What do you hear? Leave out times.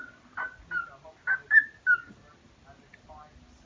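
Cockatiel chirping and whistling.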